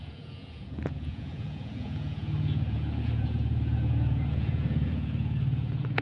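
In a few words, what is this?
rumble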